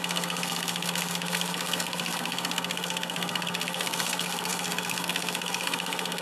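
Film projector running: a fast, even clatter of the film advancing over a steady motor hum.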